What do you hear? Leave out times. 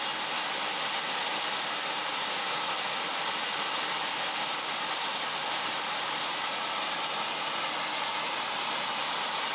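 A John Deere 9410R tractor's engine runs steadily while the Brent 1082 grain cart's auger unloads shelled corn into a semi trailer, with a rushing hiss.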